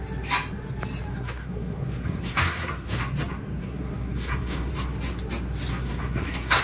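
Light scratching and clicking of small kittens' paws and claws shifting on a hard plastic pet carrier, over a low steady hum, with a sharper knock near the end.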